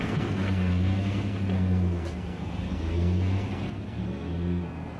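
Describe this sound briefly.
Pickup truck engine pulling slowly in low gear while dragging a heavy log over gravel, its low note rising and falling as it creeps off. Crunching and scraping from the gravel under the log and tyres runs with it, and both fade as the truck moves away.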